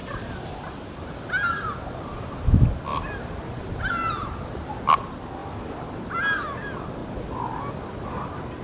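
Geese honking faintly, a scattered series of calls every second or so. A dull low thump sounds about three seconds in, and a short sharp knock a little after five seconds.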